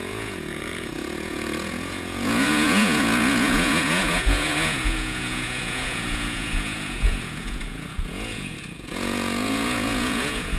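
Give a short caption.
KTM four-stroke motocross bike engine revving up and falling back again and again as it is ridden hard over a dirt track, heard through a helmet camera with a steady rush of wind. Short thuds from the suspension bottoming over bumps and landings come several times.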